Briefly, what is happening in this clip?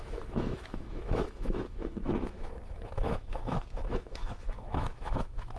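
Close-miked chewing of a mouthful of frozen basil-seed ice: a steady, irregular run of sharp crunches as the ice is ground between the teeth.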